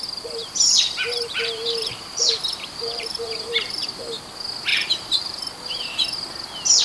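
Outdoor nature ambience: a steady high insect trill with birds calling in short, downward-sliding chirps throughout, and a low note repeated several times in the first half.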